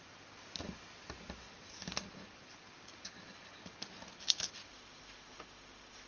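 Sheet of drawing paper being handled and lifted off a drawing board: faint, scattered light taps and rustles, the loudest about four and a half seconds in.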